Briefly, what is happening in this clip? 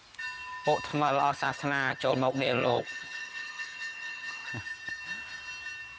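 A man speaking briefly over a steady sustained tone with several pitches.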